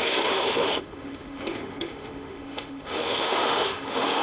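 A person slurping Neoguri instant ramen noodles with close, wet sucking: three long slurps, the first right at the start and two more about three seconds in.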